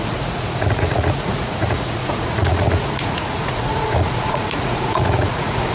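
Nearly empty plastic PET bottle being handled, giving faint rustles and low bumps with a few sharp clicks and crackles of the plastic in the second half.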